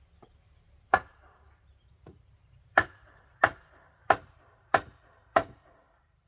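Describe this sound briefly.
Wooden post hammered on its top end with a short length of wood, driving it down.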